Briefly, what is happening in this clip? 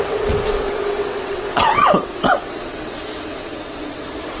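Grill D Cometa Vega wood-burning sauna stove humming as steam rushes out of its enclosed stone chamber after ladles of water: a steady tone that slowly sinks.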